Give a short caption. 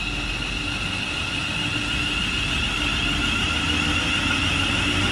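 Class 350 Desiro electric multiple unit moving slowly alongside the platform, its traction equipment giving a steady high whine over running noise.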